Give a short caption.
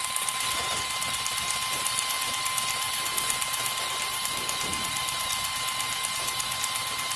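Miniature fodder-cutting machine running off a model mini tractor, a steady high whine of its small drive motor with fast mechanical chatter as the spinning blades chop grass stalks fed into it.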